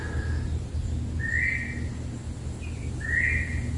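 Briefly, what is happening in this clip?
Northern bobwhite quail calling: a couple of short whistled notes.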